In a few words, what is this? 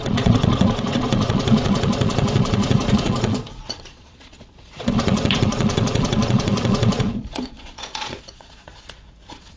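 sewing machine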